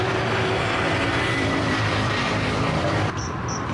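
A steady rushing noise with a faint low hum, like a running vehicle. It breaks off suddenly near the end into a quieter background where short, high chirps sound a couple of times.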